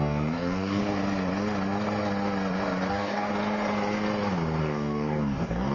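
Small sport quad's engine revving under load as it climbs a muddy, rutted slope: the revs rise about half a second in and hold high, then fall away, dip sharply near the end and pick back up.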